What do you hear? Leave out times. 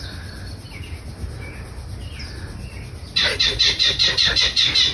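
Recorded birdsong played on a television: rapid trains of high chirps in three bouts.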